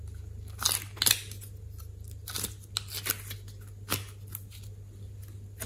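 Glossy slime and soft clay handled by hand, giving a scatter of sharp sticky crackles and pops, loudest about half a second in, over a steady low hum.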